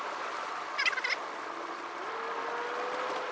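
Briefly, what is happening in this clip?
Car engine and road noise inside the cabin, sped up fourfold into a steady high hum.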